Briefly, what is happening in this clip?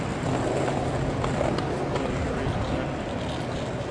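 Wheels of a plastic cruiser skateboard rolling over city pavement in a steady rumble.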